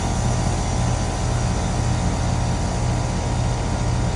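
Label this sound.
motor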